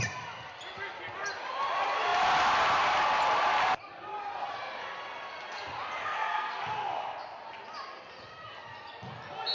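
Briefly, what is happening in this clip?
Basketball game sound in a gymnasium: crowd voices and shouts over ball bounces and sharp knocks on the hardwood.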